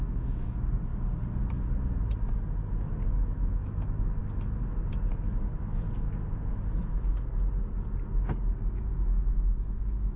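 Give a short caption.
Mitsubishi ASX's 1.3-litre four-cylinder petrol engine and tyre and road noise heard from inside the cabin while driving in city traffic.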